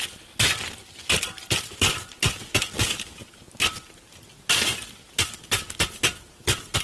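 Glowing wood embers in a steel fire bowl being struck again and again with a poker to break them up: a string of irregular sharp knocks with glassy clinks of charcoal, about two or three a second.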